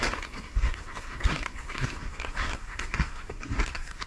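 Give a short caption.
Footsteps crunching on loose, freshly graded dirt and dry pine needles, a steady run of irregular crunches and scuffs as a person walks down a trail.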